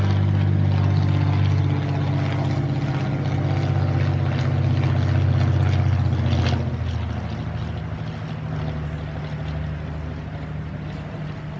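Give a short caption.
Cessna 172 Skyhawk flying overhead, its piston engine and propeller droning.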